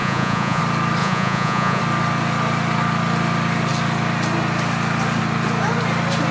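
Steady low hum of a running motor, unchanging throughout, with a few faint clicks.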